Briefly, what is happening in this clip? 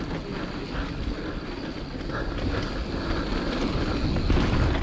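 Wind rumbling on the microphone over a Giant Trance 27.5 mountain bike rolling fast down a dirt trail, with many small knocks and rattles from the bike over bumps.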